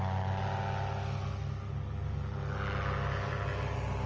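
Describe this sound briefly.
Paramotor engines and propellers running at flying power, the buzzing drone rising and falling in pitch as the powered paragliders fly close past.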